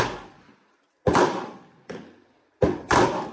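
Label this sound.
gunshot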